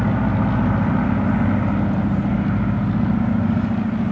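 An engine running steadily, a constant low hum at an even pitch.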